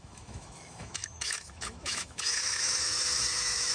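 Cordless drill boring a hole into a watermelon. It gives a few short stuttering bursts, then runs steadily from about two and a half seconds in.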